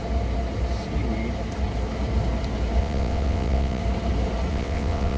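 Boat engine idling: a steady low rumble with a faint, even hum.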